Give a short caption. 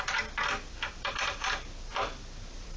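Sharp metallic clicks in small irregular groups as a wrench tightens an acorn nut onto a bolt through the indoor cycling bike's steel stabilizer bar.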